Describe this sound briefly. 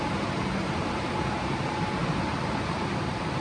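Istobal M'NEX 22 rollover car wash gantry running over a car: a steady, loud rush of machine noise with a faint steady whine.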